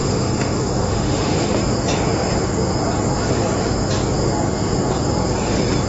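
Steady high-pitched ringing at two pitches over a low background hum, with a few faint clicks.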